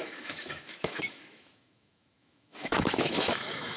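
Water from a splash-pad tipping bucket crashing down in a loud burst, then the steady hiss of spraying water. Before it come a few light knocks and about a second of silence.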